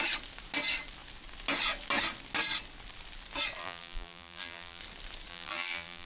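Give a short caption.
Metal spatula chopping and scraping eggs in butter on a hot flat-top griddle: quick sharp clacks of the blade on the steel plate over the sizzle of the frying eggs.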